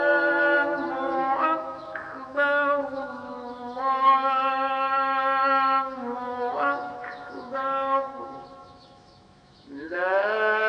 Mosquées de Jaww - Bahrain - appel à la prière de 18h28
Enregistrement de l'appel à la prière des 2 mosquées de la ville.
المحافظة الجنوبية, البحرين, 6 June 2021